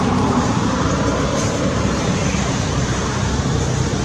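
Loud, steady, unbroken rumbling background noise with a low hum running under it.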